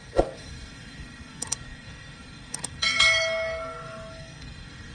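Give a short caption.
A few light knocks.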